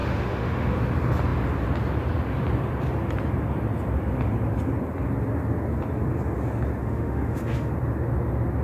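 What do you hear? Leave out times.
A steady low rumble of outdoor background noise.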